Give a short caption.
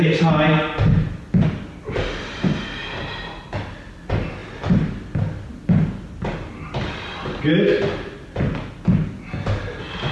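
Short stretches of a man's voice, not picked up as words, with scattered thuds and knocks of bodies and feet on foam exercise mats.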